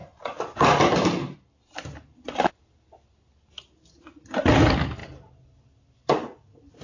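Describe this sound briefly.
Ice being put by hand into a Snow Peak plastic water jug: a run of irregular knocks, thunks and rustles.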